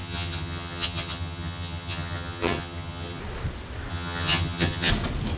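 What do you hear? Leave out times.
An airsoft player's gear and rifle rattling with footsteps on a ship's deck: scattered clicks and light knocks.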